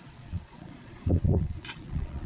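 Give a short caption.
A steady, high insect trill, typical of a cricket, runs unbroken throughout.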